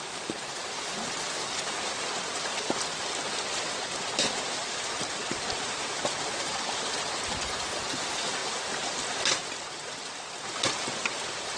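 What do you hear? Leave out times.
Axe strikes splitting firewood logs.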